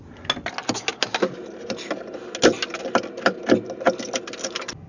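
Wood shims behind the tub flange being cut off by hand: a run of sharp, irregular clicks and cracks, two louder snaps near the middle.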